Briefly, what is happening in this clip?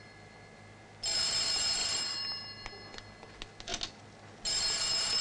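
Office telephone bell ringing.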